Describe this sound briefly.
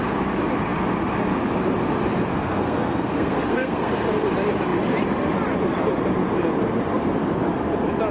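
A column of KrAZ army trucks driving past, one towing an artillery gun, with a steady din of diesel engines and tyres on the road. Voices can be heard under it.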